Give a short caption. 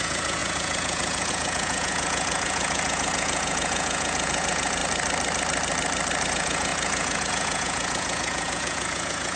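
1994 Isuzu 4BD2T four-cylinder turbo-diesel engine running on a test stand, idling steadily.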